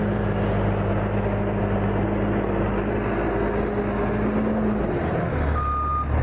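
Backhoe loader's diesel engine running steadily as it moves over the gravel. The engine note changes about four and a half seconds in, and near the end its reversing alarm starts beeping.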